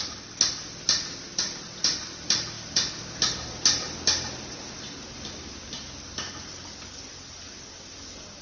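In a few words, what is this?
clicks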